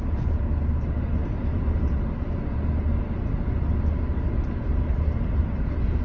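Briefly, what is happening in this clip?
Vehicle engine running at idle or low speed, a steady low rumble.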